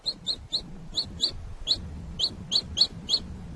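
Baby chick peeping: a run of short, high, rising peeps, about three a second, over a low background hum.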